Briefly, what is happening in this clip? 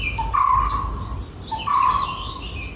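White-cheeked barbet calling.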